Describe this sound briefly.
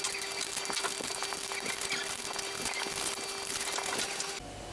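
Paper cupcake liners being pulled apart and set down on a tray.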